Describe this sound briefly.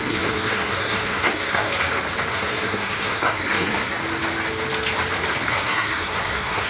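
Steady rain falling on a corrugated tin roof, a dense even hiss of drops.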